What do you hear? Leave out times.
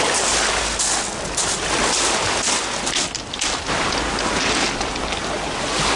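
Small waves surging in and draining back over a pebble shore, swelling and easing several times, with scattered sharp clicks across the wash.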